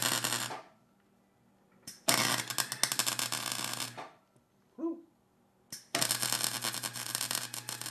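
MIG welder arc crackling on steel in short welds: one ends just under a second in, then two more of about two seconds each, with a low hum under each one.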